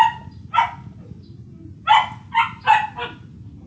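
Dry-erase marker squeaking on a whiteboard in six short, high-pitched squeaks, one for each pen stroke.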